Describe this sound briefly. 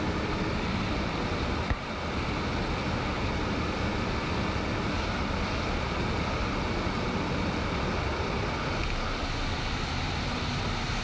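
Inline-four sport motorcycle running at highway speed, heard from the rider's seat: heavy wind rush over a steady engine drone.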